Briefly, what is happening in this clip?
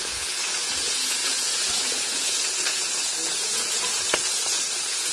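Pieces of tilapia sizzling steadily as they fry in hot oil in a wok, with a few light taps of the turning tool against the pan.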